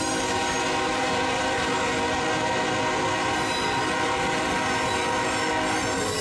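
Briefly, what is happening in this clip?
CSX locomotive's multi-chime air horn blowing in separate blasts.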